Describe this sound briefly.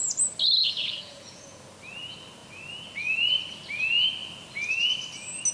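European robin singing.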